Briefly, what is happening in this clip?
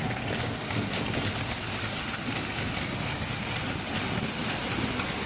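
Plarail Advance battery-powered toy Shinkansen trains running on plastic track: a steady, noisy run of motors and wheels.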